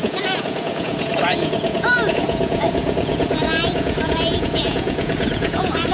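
A small motorcycle engine running steadily with a rapid low pulsing. Short high squeaky calls sweep up and down over it several times.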